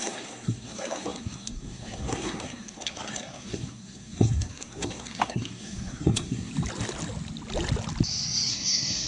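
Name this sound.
water splashing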